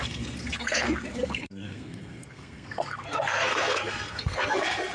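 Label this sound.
water splashing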